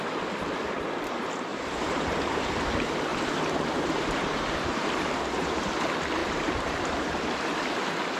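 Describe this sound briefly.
River water rushing over a riffle: a steady hiss of flowing water.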